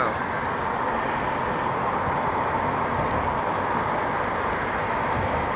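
Steady road and wind noise of a moving car heard from inside, with a brief voice in the first half-second.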